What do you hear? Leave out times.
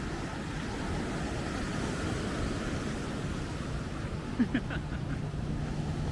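Heavy storm surf breaking and washing up the sand.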